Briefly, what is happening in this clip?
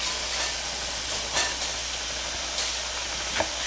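Stir-frying in a wok over a high-flame gas burner: a steady hiss and sizzle, with the metal ladle clanking and scraping against the wok now and then.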